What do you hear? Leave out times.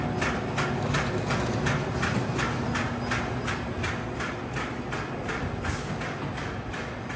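Plastic glove-making machine running.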